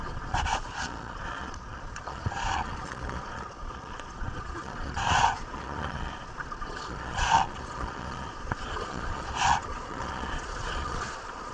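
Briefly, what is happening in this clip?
River water running past a kayak, with low wind rumble on the GoPro microphone.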